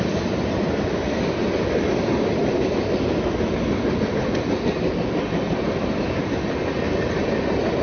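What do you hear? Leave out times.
Cars of a mixed freight train rolling past: a steady rumble of steel wheels on rail with rapid clicking as the wheels cross the rail joints.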